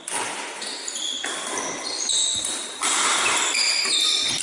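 Badminton rally: court shoes squeaking on the sports floor in repeated short, high chirps, with sharp hits and footfalls among them. There is echo from the hall, and it is loudest a little past the middle.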